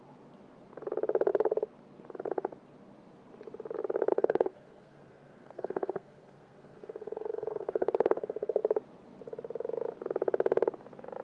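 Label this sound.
chimpanzee, frog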